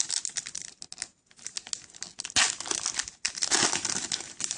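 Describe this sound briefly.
A few light taps.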